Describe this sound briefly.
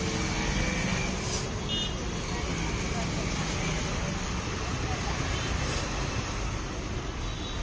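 Steady street noise of road traffic, a continuous low rumble that swells and eases as vehicles pass, with faint background voices.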